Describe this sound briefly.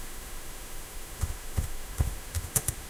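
Computer keyboard being typed on.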